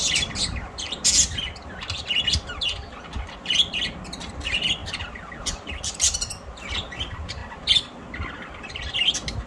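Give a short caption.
A flock of budgerigars chattering, many short high calls overlapping without a break.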